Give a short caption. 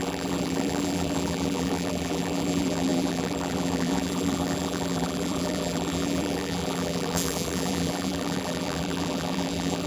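Automated beam-welding gantry at work: a loud steady hiss over a constant hum.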